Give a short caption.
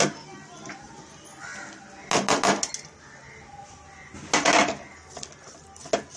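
A metal fork clinking and scraping against a ceramic bowl while chopped onion, cabbage and grated potato are mixed.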